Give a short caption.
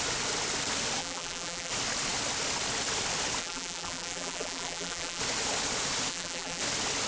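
Water rushing steadily over rocks in a small creek fed by a wet-weather waterfall, a constant even hiss with no breaks.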